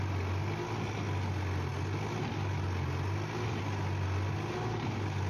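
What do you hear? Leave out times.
Tractor diesel engine running steadily under heavy load, its trolley so fully loaded that the tractor's front wheels are lifted off the ground.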